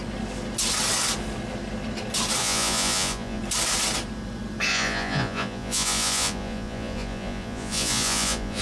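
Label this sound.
cryospray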